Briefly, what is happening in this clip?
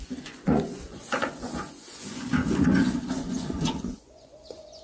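Garden soil being tipped and worked.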